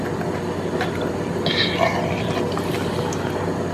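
A hand dental scaler scraping plaque off a bull terrier's canine tooth, with small scattered clicks and wet mouth sounds from the dog's saliva. A brief high squeak comes near the middle.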